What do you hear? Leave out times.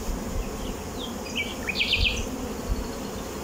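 Honeybees buzzing around an open hive, with a frame of comb covered in bees lifted out of the box.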